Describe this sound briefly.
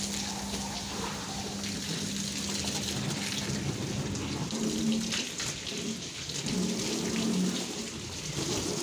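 Water spraying from a garden hose onto window glass and a PVC door while the windows are rinsed down, splashing and running onto a stone floor: a steady hiss of spray and splatter.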